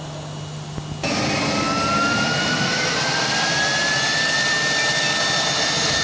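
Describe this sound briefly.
Three-spindle CNC router running: a low steady hum.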